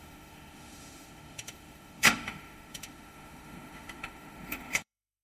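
A few sharp clicks and clinks of metal hand tools being handled, the loudest about two seconds in, over faint workshop background. The sound cuts off suddenly about four and a half seconds in.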